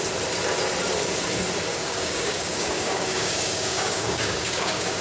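Milking-parlour machinery running steadily: the vacuum pump and pulsators of the milking machine make an even mechanical drone, with a few faint knocks.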